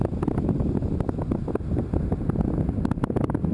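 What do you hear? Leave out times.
Wind buffeting the microphone on an open beach, a loud, steady, fluttering rumble.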